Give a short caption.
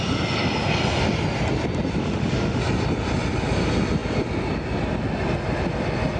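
Class 56 diesel locomotive's Ruston-Paxman V16 engine working hard under power, a loud, steady screaming note as it hauls its train. This high-revving scream is the typical Class 56 'thrash'.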